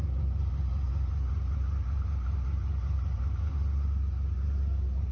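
Twin-turbo Chevrolet Silverado's V8 idling steadily with a deep, constant drone. A fainter steady whine rides over it and fades out about three and a half seconds in.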